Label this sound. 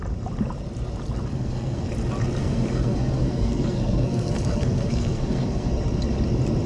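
pouring water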